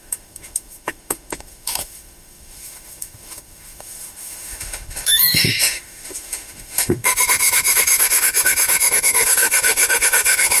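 A metal scraper rasping rapidly back and forth over a wooden board, about five strokes a second for some four seconds. Before it, a single loud knock as the wooden board is set down.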